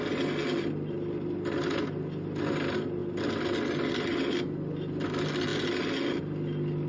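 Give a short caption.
Wood lathe running with a steady motor hum while a hand-held turning tool scrapes and cuts the spinning wooden grip blank in repeated passes. Each pass brings a burst of scraping.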